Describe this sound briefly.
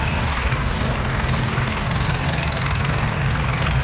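Car engine running steadily near idle, with a low hum.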